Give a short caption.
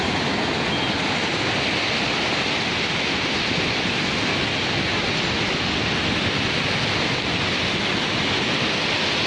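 Sea surf breaking and washing up a sandy beach: a steady, unbroken rush of water noise.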